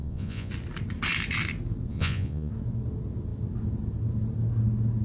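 Small beads being handled as one is picked up: a brief rustling clatter about a second in, then a single sharp click, over a low steady hum.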